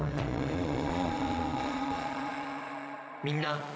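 Low sustained trailer drone of held tones, with a short sharp hit about half a second in; the drone fades away and ends around three and a half seconds in, when a man starts speaking.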